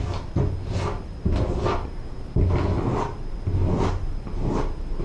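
The end of a squeeze tube of filler scraped back and forth over a textured drywall wall, spreading and smoothing a patch: repeated short rubbing strokes, about two a second.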